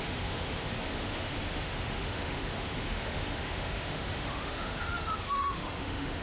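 Steady low rumble of street traffic, with a short run of whistled notes, rising and falling, from about four and a half seconds in.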